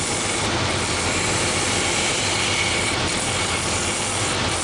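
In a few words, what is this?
belt sander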